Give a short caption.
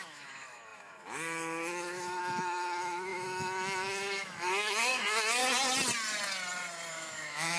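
Small nitro engine of an FTX Punisher RC buggy revving up and down as it is driven, its pitch climbing and falling with each burst of throttle and dropping away briefly several times. It is running on a newly fitted carburettor that replaced one that had gone bad.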